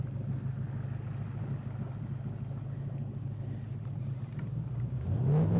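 A boat's motor running steadily under way, with wind on the microphone, then revving up sharply about five seconds in, its pitch rising.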